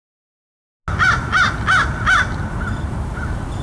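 An animal's calls starting about a second in: four loud, short, evenly spaced calls in quick succession, then a few fainter ones, over a low steady outdoor background.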